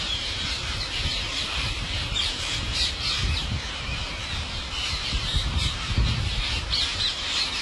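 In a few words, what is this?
parakeet flock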